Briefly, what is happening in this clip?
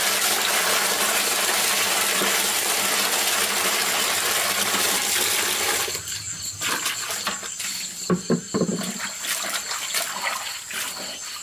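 Insects trilling steadily in high pulsing tones, broken by a few knocks.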